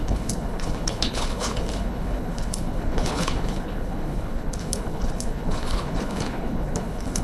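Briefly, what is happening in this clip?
Steel .177 BBs being loaded by hand into a CO2 pistol's stick magazine: scattered small metallic clicks.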